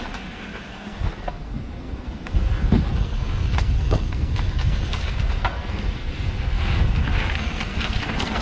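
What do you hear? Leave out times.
Mountain bike rolling down a dirt forest trail, heard through the bike or helmet camera as a heavy rumble of tyres, rattle and wind on the microphone.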